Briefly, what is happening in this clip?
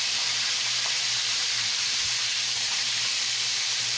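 Soy-and-calamansi-marinated chicken wings deep-frying in hot oil in a wok.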